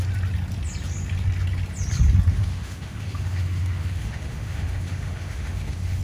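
Water trickling in a garden fountain over a low rumble, with a thump about two seconds in and two short high chirps near a half and one and a half seconds in.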